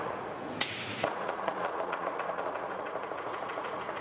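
Lion dance percussion of drum, cymbals and gong playing a quiet, busy passage of rapid light strokes, with a cymbal crash about a second in.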